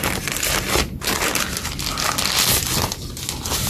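Thin wrapping sleeve crinkling and rustling in irregular bursts as a clear phone case is slid out of it by hand, with a short pause about a second in.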